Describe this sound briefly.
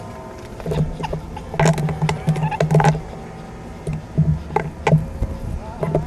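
Hard plastic port tubes clacking and knocking as they are picked up and set down on a workbench, with the lid of a can of pipe cement unscrewed and its dauber worked.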